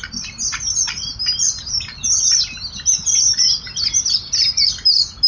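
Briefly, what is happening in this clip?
Yellow bittern chicks begging at the nest.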